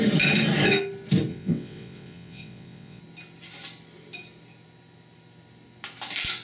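Steel transmission parts clinking and rattling as a Ford E4OD direct clutch drum is handled on and lifted off a spring-compressor foot press. There is a jangly clatter at first, a sharp metallic click about a second in, a few light ticks, then a longer metallic rattle near the end.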